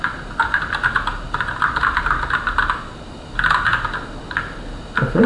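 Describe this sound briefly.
Typing on a computer keyboard: quick runs of keystrokes broken by short pauses.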